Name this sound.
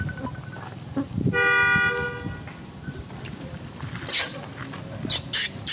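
car horn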